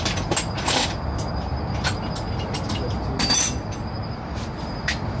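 Scattered metal clicks and clinks of hand tools working on an engine, as a wrench is used on the exhaust bracket bolts. There are two louder clattering bursts, about half a second in and near three and a half seconds in.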